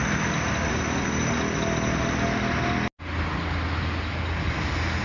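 Road traffic noise dominated by the low drone of large bus engines, steady throughout. The sound breaks off for an instant about three seconds in, and a steadier low engine hum follows.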